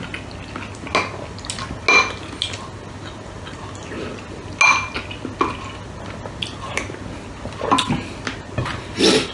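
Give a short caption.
A metal spoon clinking and tapping against a small glass bowl and a plate.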